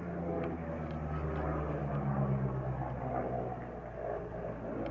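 Propeller-driven piston-engined aircraft droning overhead, the engine note sliding slowly lower in pitch as they pass.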